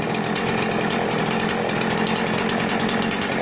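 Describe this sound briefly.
Husqvarna 266 XP's 66.7 cc two-stroke chainsaw engine running steadily.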